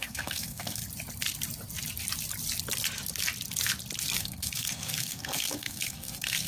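Water from a garden hose splashing on concrete as a dog snaps and bites at the stream, a rapid irregular run of wet splattering clicks.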